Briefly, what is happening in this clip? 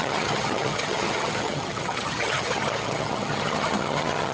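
Ocean surf: a continuous rush of waves breaking and washing up on the shore, swelling and fading with each wave. Four or so swells come through.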